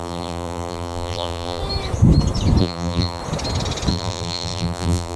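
Birds calling and chirping in the background, with a couple of low thuds about two and a half seconds in.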